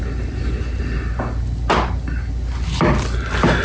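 A long breaking knife cutting down through a raw beef strip loin in short strokes, quiet apart from three faint knocks about two, three and three and a half seconds in.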